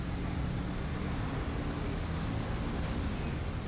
Ln., Beixin Rd., Tamsui Dist., New Taipei City - the corner of the road
In the corner of the road, Fried chicken shop, Traffic Sound
Binaural recordings
19 September 2015, 22:15